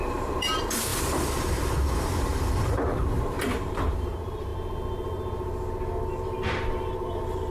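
Nishitetsu 5000 series electric train: a steady low rumble with a constant hum from its equipment, broken by two stretches of hiss and a few knocks.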